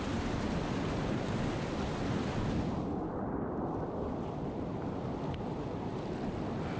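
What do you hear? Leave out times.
Class IV whitewater rapids rushing and splashing close around a kayak, a steady loud roar of river water.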